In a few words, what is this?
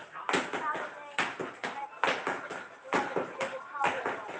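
footsteps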